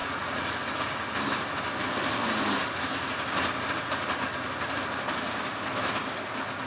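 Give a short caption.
Heavy tank-chassis tracked recovery vehicle running: a steady diesel engine with its tracks clanking.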